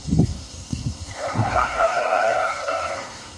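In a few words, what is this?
rooster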